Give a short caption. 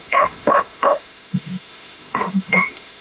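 Spatula scraping and tapping against a cast-iron skillet of sautéed greens.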